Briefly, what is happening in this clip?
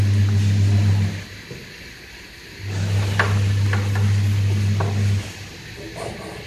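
Conch shell (shankha) blown as part of a puja.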